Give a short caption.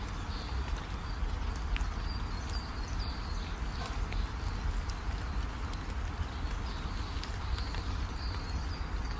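Nature ambience.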